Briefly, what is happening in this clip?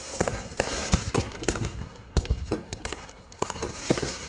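Fireworks going off.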